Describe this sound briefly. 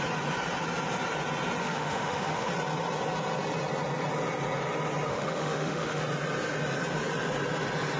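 Steady cockpit noise of an F-14 Tomcat fighter jet running: an unbroken low hum under an even hiss, with no change in pitch or level.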